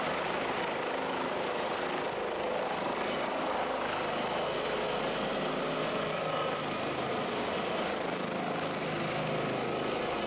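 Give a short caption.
Airbus H145 rescue helicopter with Fenestron tail rotor running at full rotor speed and lifting off, a steady loud rotor and turbine din.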